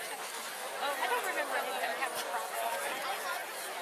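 Crowd of spectators chattering in the stands: several voices overlapping in an indistinct babble at a steady level.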